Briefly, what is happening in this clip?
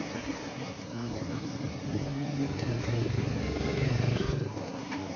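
Battered chicken chops sizzling as they deep-fry in a large karahi of hot oil.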